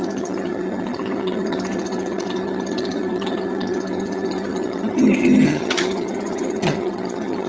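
Steady electrical hum with two low, even tones from a portable induction cooker running under a cooking pot. About five seconds in there is a short clatter, followed by two sharp clicks.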